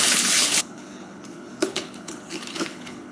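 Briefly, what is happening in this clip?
A cardboard box of silicone stretch lids being torn open.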